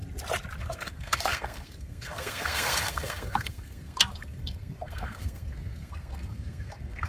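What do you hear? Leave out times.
Small splashes and drips of shallow water as hands and a fishing net are worked through it.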